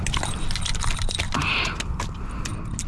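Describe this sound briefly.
Handling sounds of unhooking a freshly landed striped bass on rock: scattered clicks, clinks and scrapes of pliers and the metal lure, with the fish flapping against the rock.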